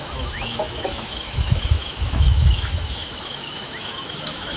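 Steady high-pitched chorus of insects with scattered short bird chirps, and a low buffeting rumble from about one and a half to three seconds in.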